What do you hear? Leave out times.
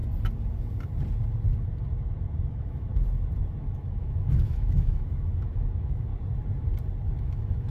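Steady low rumble of a moving car heard from inside the cabin: engine and tyre noise on the road.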